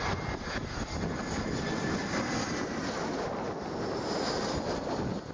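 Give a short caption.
Airbus A320-family airliner on approach, its twin turbofan engines running with a steady rumble and a thin high whine over it.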